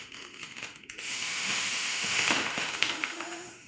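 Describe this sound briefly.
A child blowing air by mouth into a foil (mylar) letter balloon.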